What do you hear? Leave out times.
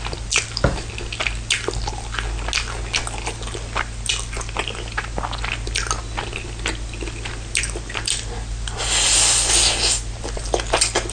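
Close-miked eating of atta Maggi noodles: wet chewing with many sharp mouth clicks.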